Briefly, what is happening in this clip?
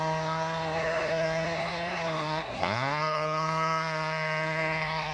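Two-stroke chainsaw cutting a coconut palm log at high revs.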